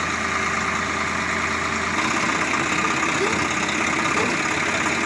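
Swaraj 855 FE tractor's three-cylinder diesel engine running close by. Its low drone changes and becomes less even about halfway through.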